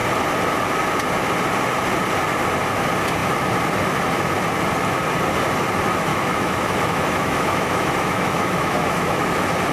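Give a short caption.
Steady cabin noise of a Learjet 55 on approach, heard from inside the cabin: the even drone of its two rear-mounted Garrett TFE731 turbofans mixed with airflow rush over the fuselage, with no change in pitch.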